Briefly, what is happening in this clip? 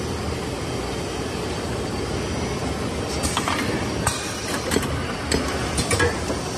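Bouillon cube pressing and tray-packing machine running: a steady mechanical hum with irregular sharp clacks from its pneumatic pick-and-place heads and air-cylinder tray pushers.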